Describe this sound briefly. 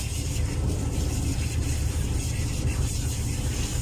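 Handheld shower spraying water over a wet cat in a stainless steel tub, a steady rush of water.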